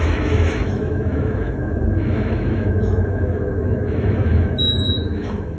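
Elevator cab running with a steady low rumble and hum, with a brief high-pitched beep about four and a half seconds in. The rumble fades near the end.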